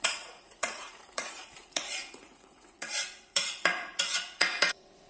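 A steel spoon scraping thick pineapple pachadi out of a tilted steel kadai into a steel tin: a run of sharp scrapes and clinks, about two a second, that stops about four and a half seconds in.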